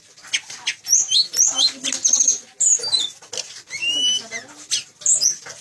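Caged blue flycatcher (tledekan) singing a quick, varied run of high whistled notes and short rising and falling glides, with sharp clicks between the phrases.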